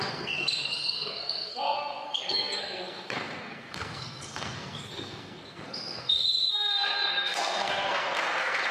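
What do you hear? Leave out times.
Basketball game in a sports hall: shoes squeaking sharply on the court floor, a ball bouncing and players calling out, in a reverberant hall.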